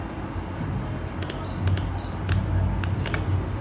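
Computer mouse buttons clicking: a scattering of faint, sharp clicks, several in quick pairs, over a faint low hum.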